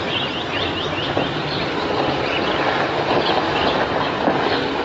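Wild birds chirping: a quick run of short, falling chirps near the start, then scattered calls over a faint steady hiss. A few sharp clicks stand out, two of them later on.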